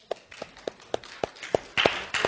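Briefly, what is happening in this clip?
Applause.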